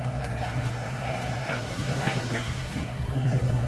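A steady low engine hum, with faint voices of people talking.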